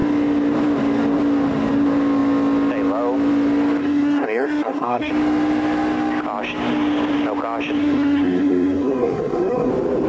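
NASCAR stock car's V8 engine running at a steady, unchanging pitch, heard through an onboard camera, fading out near the end.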